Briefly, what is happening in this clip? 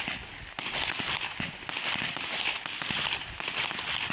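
Aerial fireworks going off in quick succession, a dense run of bangs and crackling stars.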